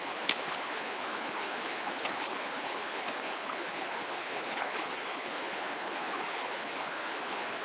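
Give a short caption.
Shallow stream running over stones, a steady rushing of water.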